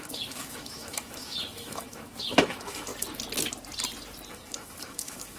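Water poured from a small plastic jug, splashing and dripping off a wet Bernese Mountain Dog's coat while the dog is rinsed. There are scattered small splashes and drips, and a single sharp knock about two and a half seconds in.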